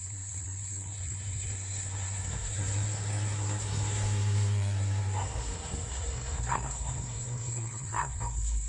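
Steady high-pitched insect trilling over a deep rumble that swells to its loudest about halfway through and then eases. A few short higher sounds come in the second half.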